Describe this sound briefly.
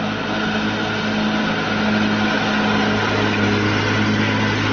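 Truck engine idling, heard from inside the cab: a steady low hum that grows gradually louder, with a few faint clicks.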